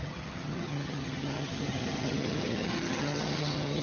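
A motor vehicle's engine running nearby over steady street traffic noise, with a short click about three seconds in.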